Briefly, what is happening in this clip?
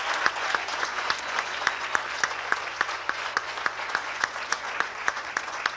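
Audience applauding.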